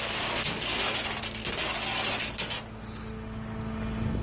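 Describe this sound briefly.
Steel tow chain links clinking and rattling against a steel rollback deck as the chain is handled, over a steady low hum.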